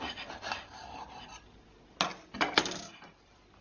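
A knife sawing through a grilled ciabatta sandwich, the crusty bread crackling and rasping under the blade, followed by a few sharp knocks a little over two seconds in as the cut finishes and the halves are handled on the plate.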